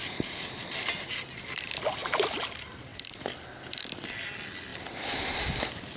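Spinning reel sounding in three short bursts about two, three and four seconds in, while a hooked carp is fought on light line.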